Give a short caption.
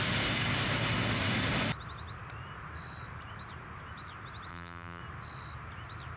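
Boeing 777 twin-engine jets at take-off thrust.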